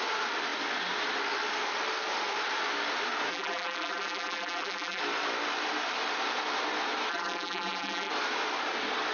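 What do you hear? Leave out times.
Upright vacuum cleaner running steadily, a constant motor hum with rushing air, as it is pushed back and forth over a rug.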